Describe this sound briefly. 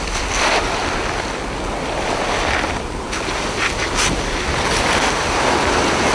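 Wind blowing over the microphone on an open hillside, a steady rushing noise, with a few brief rustles and light clicks.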